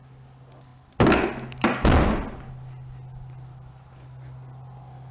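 Toyota Prius rear hatch dropping and slamming shut: three loud bangs within about a second, the last fading out briefly. The single remaining old gas strut is too weak to hold the hatch up.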